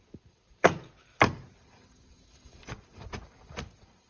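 Two sharp knocks about half a second apart, then a few lighter taps.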